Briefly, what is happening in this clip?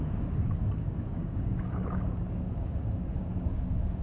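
Kayak paddle strokes dipping and splashing in calm river water a few times, over a steady low hum.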